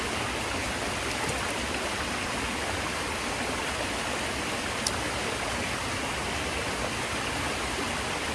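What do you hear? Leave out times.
Small woodland waterfall cascading over rocks into a creek: a steady rushing of water.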